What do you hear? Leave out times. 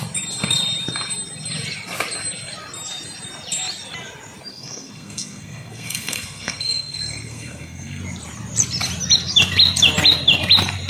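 A bird chirping.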